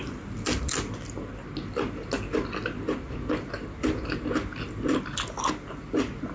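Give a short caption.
Close-miked eating sounds: napa cabbage leaves and spicy instant ramen noodles bitten and chewed, with many small crisp crunches and wet mouth clicks.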